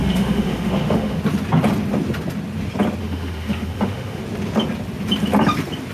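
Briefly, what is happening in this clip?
Open-sided safari ride truck on a rough track: a steady engine rumble with irregular clattering knocks and rattles as the vehicle bounces along.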